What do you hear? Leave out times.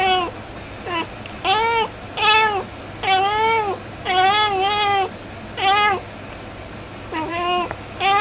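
Calico cat meowing in a long run of about a dozen short calls, each rising and falling in pitch, with brief pauses between them.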